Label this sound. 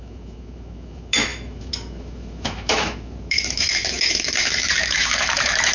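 mixing bowl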